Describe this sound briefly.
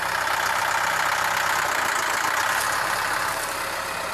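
Mahindra compact tractor's diesel engine running under the load of the front-end loader scooping and lifting gravel.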